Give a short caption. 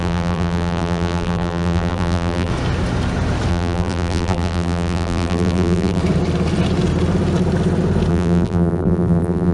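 2001 Chevrolet Silverado 3500's 6.0-litre gas V8 idling steadily.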